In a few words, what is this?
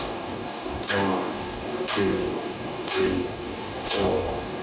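electric guitar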